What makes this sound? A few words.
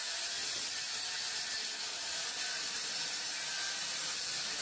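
circular saw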